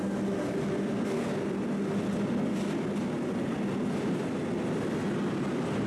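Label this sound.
freight train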